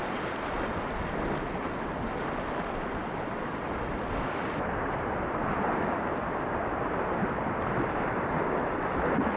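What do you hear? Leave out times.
River whitewater rushing past a kayak: a steady, even noise of moving water, with wind on the microphone.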